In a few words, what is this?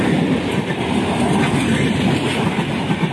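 train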